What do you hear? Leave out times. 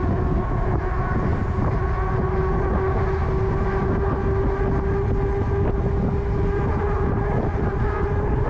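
Electric bike ridden at speed: a steady motor whine that drifts slightly in pitch, over heavy wind rumble on the microphone.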